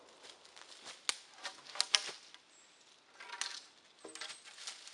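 Long dead-wood poles knocking and clacking against one another as they are carried and then stood up against a tree trunk, with footsteps rustling through dry fallen leaves. The sharpest knocks come in a quick pair about two seconds in.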